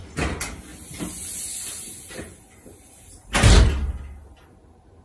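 A house door being opened and gone through, with a few knocks and clunks and a stretch of hiss, then the door banging shut with a heavy thud about three and a half seconds in.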